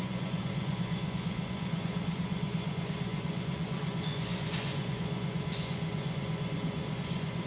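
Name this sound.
potter's wheel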